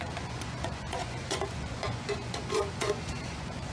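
A spoon clicking and scraping against the inside of a tin can as canned blackberries are spooned out: light, irregular ticks a few times a second, with a louder pair of clicks near the end.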